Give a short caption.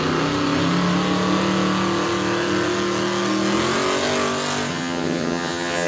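Pickup truck engine running at full throttle under heavy load while pulling a weight-transfer sled.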